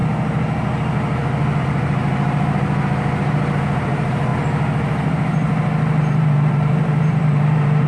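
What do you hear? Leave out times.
Heavy truck's diesel engine running steadily, heard from inside the cab.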